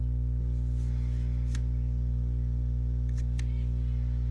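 Steady low electrical hum, with three sharp clicks of cell phone keys being pressed: one about one and a half seconds in, then two close together a little past three seconds.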